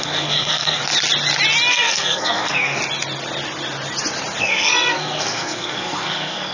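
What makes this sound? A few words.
cat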